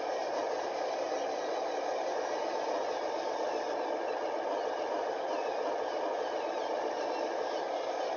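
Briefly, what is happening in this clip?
Steady engine-like drone of radio-controlled dump trucks driving.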